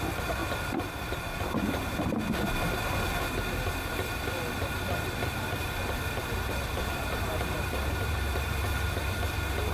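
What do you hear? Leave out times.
A 7¼-inch gauge miniature steam train running on the track.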